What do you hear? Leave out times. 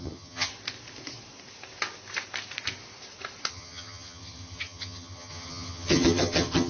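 A sheet of paper being folded by hand on a desk.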